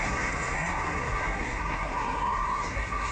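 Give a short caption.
Koleje Śląskie Pesa Elf electric multiple unit running through the station and receding, its rumble and a thin high whine fading steadily as it draws away.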